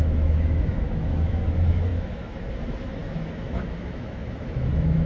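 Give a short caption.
Street traffic.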